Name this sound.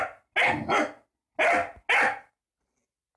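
dog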